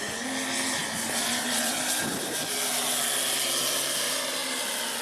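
Scale model Stearman PT-17's Moki seven-cylinder four-stroke radial engine running at power as the plane makes a low pass. A little under halfway through, the engine note drops in pitch as it goes by.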